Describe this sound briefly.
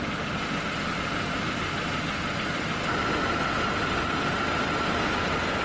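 Renault Austral's 1.3-litre four-cylinder petrol engine idling steadily.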